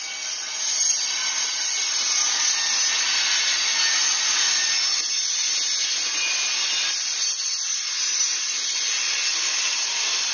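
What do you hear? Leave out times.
Freight cars of a Norfolk Southern manifest train rolling past at close range: a steady rush of steel wheels on rail with faint high wheel squeal.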